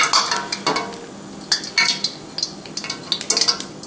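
Hot deep-frying oil crackling with irregular sharp pops, mixed with light metal clinks of a slotted skimmer, as a fried puri is held above the oil to drain.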